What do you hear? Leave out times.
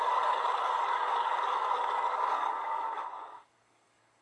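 Massoth sound decoder in a G-scale USA Trains diesel switcher playing its diesel engine sound through the locomotive's small loudspeaker: a steady, rattly engine sound.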